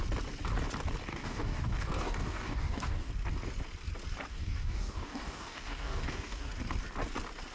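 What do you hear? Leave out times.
Mountain bike riding down a dirt singletrack: tyres crunching over loose dirt and leaf litter, the bike rattling and clattering over the bumps, with wind rumbling on the microphone.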